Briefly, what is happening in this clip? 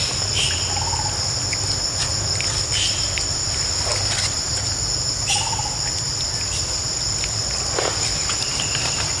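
Steady high-pitched drone of insects in the forest, held at two pitches, with scattered small clicks and taps of macaques picking up and eating peanuts on a stone.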